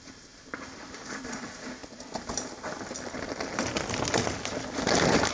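Mountain bike tyres crunching and rattling over loose stones and gravel as the bike comes closer, with sharp clicks of stones, growing louder and cutting off suddenly about five seconds in.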